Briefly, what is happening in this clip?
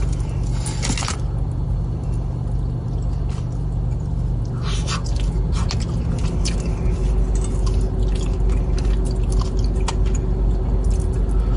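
A person biting into and chewing crispy spicy fried chicken close to the microphone, with crunches of the fried breading coming in several clusters between quieter chewing.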